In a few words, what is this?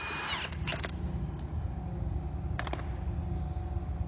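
impact wrench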